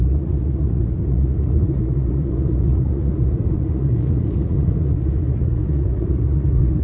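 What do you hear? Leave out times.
Car interior noise while driving: the engine and tyres make a steady low rumble heard from inside the cabin.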